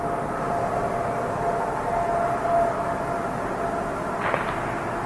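Distant traffic rumble under a steady tone held for about four seconds. Near the end comes a single sharp pop of a distant firework.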